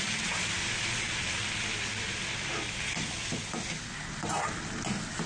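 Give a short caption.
Milk sizzling as it hits grated carrots frying in ghee in a hot non-stick pan.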